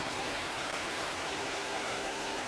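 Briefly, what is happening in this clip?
Loud, steady rushing roar of a jet aircraft in flight.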